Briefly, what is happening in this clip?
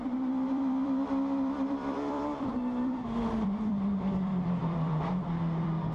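Alfa Romeo MiTo RX Super 1600 rallycross car's naturally aspirated four-cylinder engine, heard from inside the cockpit at racing speed.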